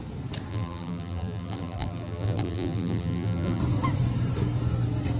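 Short, high, rising bird chirps recurring every second or so, over a low steady hum that grows louder about halfway through.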